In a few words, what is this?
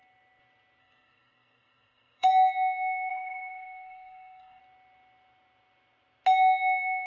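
bell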